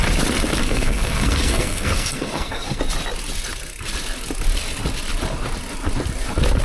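Mountain bike riding down a rough dirt forest trail: tyres rolling over dirt and roots, with the bike rattling and knocking irregularly over bumps.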